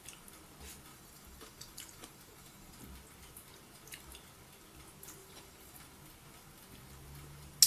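Soft eating sounds: a spoon scraping and tapping on a plate while scooping mango float, with faint chewing and small mouth sounds. One sharp clink of the spoon against the plate about seven and a half seconds in.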